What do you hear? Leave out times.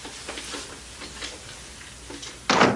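A few light knocks and handling clicks.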